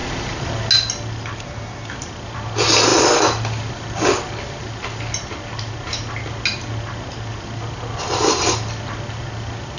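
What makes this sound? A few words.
cutlery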